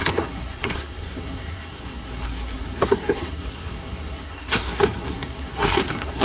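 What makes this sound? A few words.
ratcheting wrench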